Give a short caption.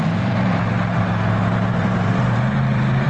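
Modified pulling tractor's engine idling steadily before a pull.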